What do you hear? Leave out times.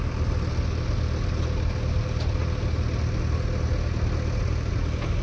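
JCB backhoe loader's diesel engine running steadily, with a few faint knocks.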